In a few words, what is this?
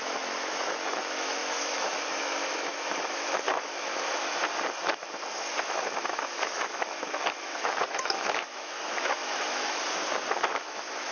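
scooter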